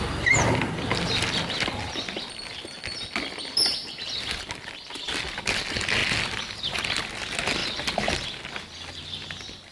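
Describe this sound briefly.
Stray puppies eating from a plate: chewing, lapping and small clicks and scuffles of food and dish.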